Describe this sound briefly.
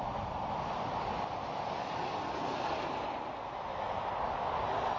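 Highway traffic: tractor-trailers and cars passing at speed, a steady rush of tyre noise.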